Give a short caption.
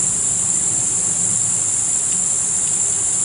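Steady chorus of insects singing, a continuous high-pitched trill that never breaks, with a low steady rumble underneath.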